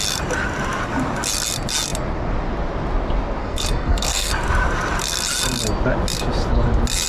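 Fishing reel's drag buzzing in several short bursts as a hooked Spanish mackerel pulls line against it.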